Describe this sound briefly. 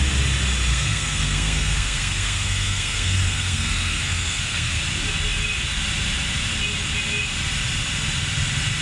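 Electric angle grinder grinding a stainless-steel pipe.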